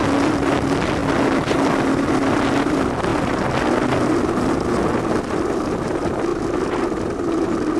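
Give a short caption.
Honda ATC185S three-wheeler's single-cylinder four-stroke engine running as it rides along a dirt trail, its pitch rising and falling with the throttle.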